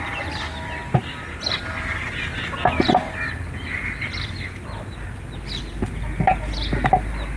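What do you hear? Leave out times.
Bottle gourd being cut by hand with a knife, the pieces dropping into an aluminium pot with a scatter of sharp knocks.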